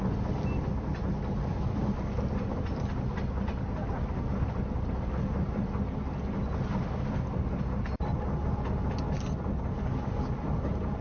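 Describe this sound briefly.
A boat's engine running steadily with a low drone.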